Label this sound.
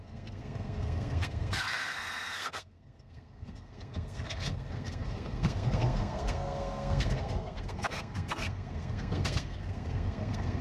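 power drill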